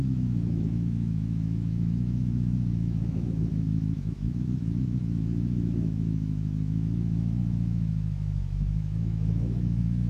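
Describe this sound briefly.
2022 BMW S1000RR inline-four engine running steadily at low revs through an M4 aftermarket exhaust.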